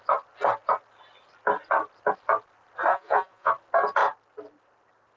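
Wooden spatula stirring and scraping thick sambal chilli paste around a non-stick wok in quick rhythmic strokes, about three a second. The stirring pauses about a second in and stops a little past four seconds.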